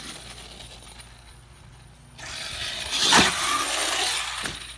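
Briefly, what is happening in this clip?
Traxxas X-Maxx RC monster truck with an 800KV brushless motor on a Castle Mamba Monster X 8S controller, accelerating in bursts across grass.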